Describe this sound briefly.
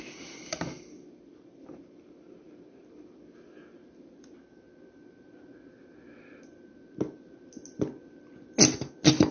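A squeeze bottle of thick sauce being handled and squeezed onto fried chicken: a few short squirts and clicks.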